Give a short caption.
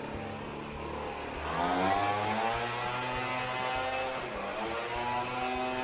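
Handheld leaf blower running.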